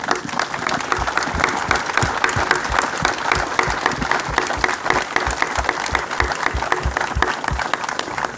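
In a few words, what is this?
applause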